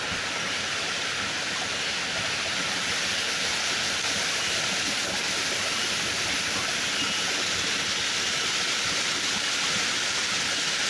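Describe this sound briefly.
Forest stream rushing and splashing as it cascades over boulders in a small white-water fall. The rushing noise grows steadily louder throughout.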